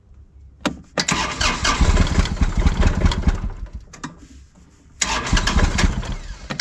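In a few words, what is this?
tractor engine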